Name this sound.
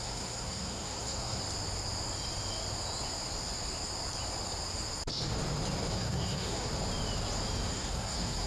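insects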